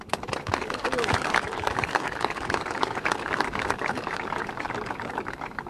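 Crowd applauding, with dense, irregular clapping that starts just after the speaker's closing demand and dies away near the end, with a few voices mixed in.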